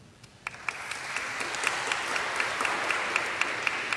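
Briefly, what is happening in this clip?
Audience applauding.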